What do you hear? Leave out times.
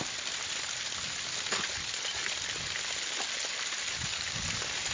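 A steady hiss throughout.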